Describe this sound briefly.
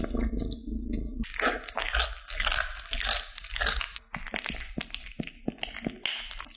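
Cat biting and chewing a chunk of raw red meat close up: an irregular run of sharp clicks and crunches.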